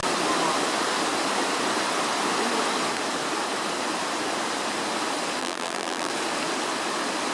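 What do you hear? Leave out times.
Shallow stream rushing and burbling over rocks in a steady wash of water noise.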